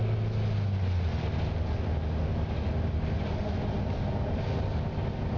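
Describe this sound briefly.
Interior of a 2007 Eldorado National EZ Rider II transit bus under way: its Cummins B Gas Plus natural-gas engine runs steadily beneath a rumble of road noise and cabin rattles.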